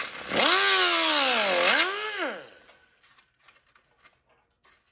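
Air-powered cut-off tool with a small abrasive wheel whining up to speed with an air hiss, its pitch sagging and recovering as the wheel bites into leftover plastic tabs on a truck grille. It winds down after about two seconds, leaving only faint handling clicks.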